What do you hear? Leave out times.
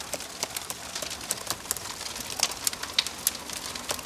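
Keyboard typing in uneven runs of soft clicks, mixed with the irregular pops and steady hiss of a crackling fire.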